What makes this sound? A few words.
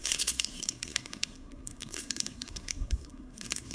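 card pack wrapper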